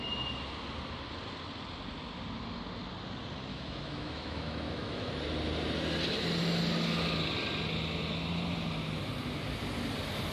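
Single-deck bus engine running at a bus stop and pulling away past close by, over street traffic; the engine grows louder about five seconds in as the bus passes, with a steady engine note strongest soon after.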